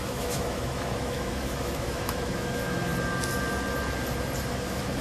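Steady low background hum and rumble with a faint constant mid-pitched tone.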